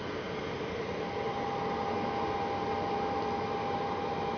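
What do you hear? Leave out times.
BGA rework station's hot-air heaters and cooling fans blowing steadily while it runs a heating profile.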